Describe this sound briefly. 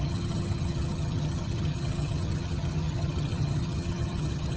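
Biplane engine running with a steady low drone.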